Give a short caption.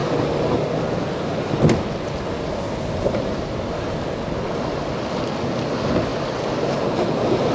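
Rough surf and breaking waves with wind buffeting the microphone, and the outboard motor of a center-console boat running through the chop.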